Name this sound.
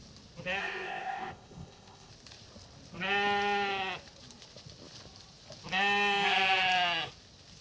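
sheep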